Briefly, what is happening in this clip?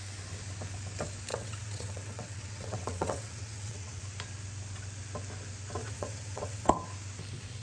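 Scattered light clicks and taps over a steady low hum.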